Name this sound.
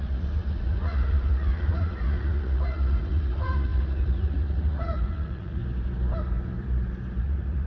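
bird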